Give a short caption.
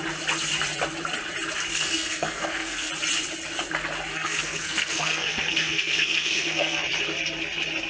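Water splashing as it is poured from a plastic dipper during a bucket bath, over a steady rush of water and a faint low hum.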